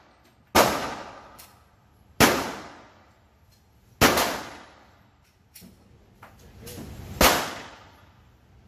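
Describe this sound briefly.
Gunshots on an indoor firing range: a long irregular string of sharp cracks, about two dozen in all.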